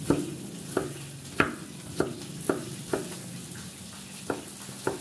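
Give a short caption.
A cleaver chopping bamboo shoots on a thick wooden chopping block.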